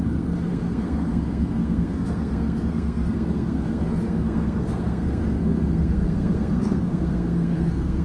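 Inside a PCC streetcar under way: a steady rumble of steel wheels on the rails with a low hum from the motors and gearing, and a few faint ticks.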